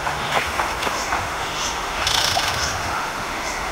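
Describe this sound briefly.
Birds chirping in short scattered calls.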